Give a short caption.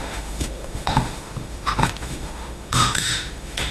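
Short, irregular scraping strokes on wood as the damaged hole in a wooden handle is worked by hand.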